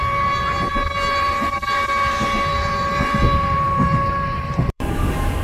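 Train horn sounding one long steady blast over the low rumble of the moving train; the blast cuts off suddenly about four and a half seconds in, and the train's rumble carries on.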